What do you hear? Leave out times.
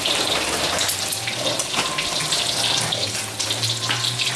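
Eggs frying in hot oil in a wok over a gas flame: a steady sizzle with scattered crackles and pops.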